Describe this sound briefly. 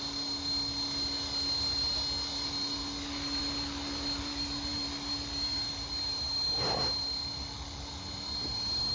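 Align T-Rex 450 LP Dominator electric RC helicopter hovering: a steady high-pitched whine from the brushless motor and drivetrain over the hum of the spinning rotors.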